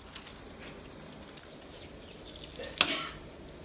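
A long knife slicing through smoked brisket on a plastic cutting board, faint and soft, with one sharp knock about three seconds in.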